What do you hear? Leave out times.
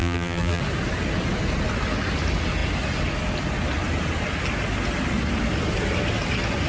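Cars driving slowly along a wet city street, their tyres hissing on the wet road over a low engine hum.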